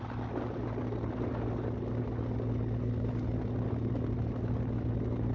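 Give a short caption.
Fishing boat's inboard engine running steadily, a constant low drone over a rush of water and wind noise.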